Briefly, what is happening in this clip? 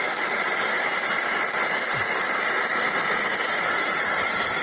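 Rump steak and mushrooms sizzling steadily on a hot Robens Bighorn cast-iron pan.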